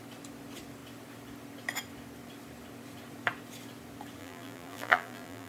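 A spatula knocking and scraping against a glass mixing bowl while stirring bread dough: a few short clicks, a double one about two seconds in and the loudest near five seconds, over a steady low hum.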